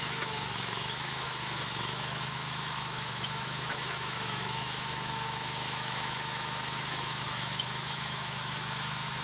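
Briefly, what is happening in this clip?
John Deere 318 garden tractor's 20 hp Honda engine running steadily under load as the tractor pushes dirt with its front blade.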